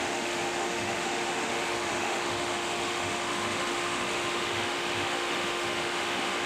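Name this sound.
water pump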